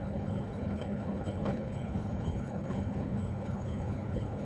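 Steady running noise heard inside a local train carriage as it rolls along, with a faint high-pitched pulse repeating about two or three times a second.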